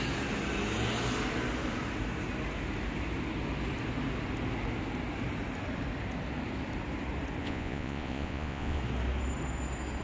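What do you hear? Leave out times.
Steady city street traffic noise: a continuous low rumble of cars and buses passing.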